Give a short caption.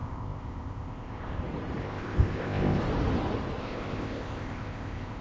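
Small sea waves breaking and washing up a pebble beach.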